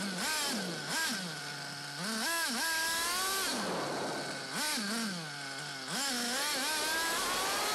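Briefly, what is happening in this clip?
Small two-stroke engine of a fuel-powered radio-controlled car. It runs at high revs, drops to a steady idle.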